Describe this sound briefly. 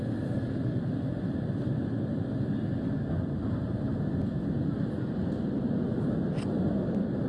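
Steady low rumble of a vehicle in motion, heard from inside.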